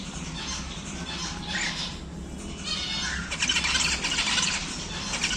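Cockatiels giving harsh, raspy calls, scattered at first and then louder and almost unbroken from about halfway through.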